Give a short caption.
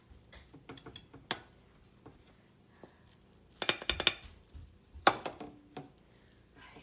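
Steel spoon tapping on an upturned stainless steel pan in scattered metallic clinks.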